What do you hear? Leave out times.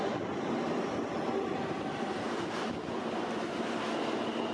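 R160A subway train pulling into the station on a curved track.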